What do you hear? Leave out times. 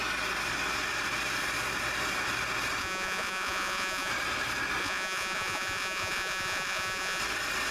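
MAPP gas hand torch burning with a steady hiss, its flame held on the metal body of a padlock.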